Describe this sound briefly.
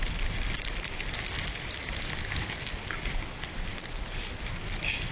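Skis sliding and hissing through snow on a downhill run, heard from a head-mounted camera: a steady rushing noise sprinkled with many small crackles and ticks.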